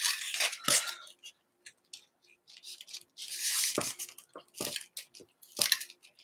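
Paper rustling and aluminium foil crinkling in several short bursts as hands press and smooth a freshly hot-glued black circle down onto a large white cutout laid on foil.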